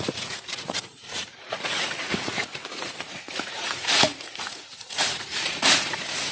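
Irregular rustling and crackling of brush and leaves with footsteps, as someone pushes through undergrowth.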